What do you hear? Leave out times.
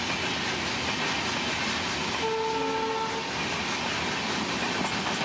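Rajdhani Express LHB passenger coaches running past at speed: a fast, steady clickety-clack of wheels over the rail joints.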